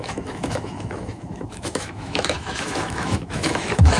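Plastic zip ties being cut and tugged free from a cardboard backing board: faint snips, clicks and rustles, with a dull thump against the board about four seconds in.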